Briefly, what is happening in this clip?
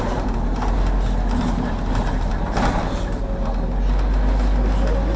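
Regular diesel city bus driving along, heard from inside the cabin: steady engine and road noise with a few knocks and rattles.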